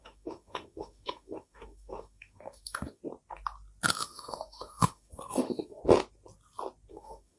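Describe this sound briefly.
Close-miked crunching bites and chewing of crispy fried pork with a crunchy coating: a dense run of sharp crunches, with several louder bites now and then.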